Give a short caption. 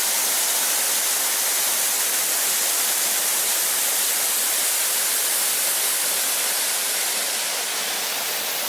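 Waterfall pouring into its plunge pool: a steady, loud rush of falling water.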